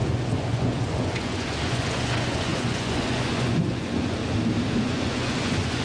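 Thunderstorm downpour with strong wind: heavy rain hissing steadily over a continuous low rumble.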